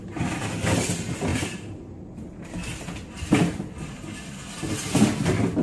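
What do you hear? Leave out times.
Dog nosing and pawing at an upturned cardboard cereal box on a vinyl floor.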